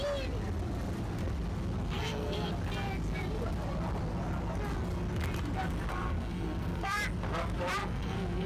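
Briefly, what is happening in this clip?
Inside a moving city bus: steady engine drone and road rumble, loud and unbroken, with passengers' voices talking over it.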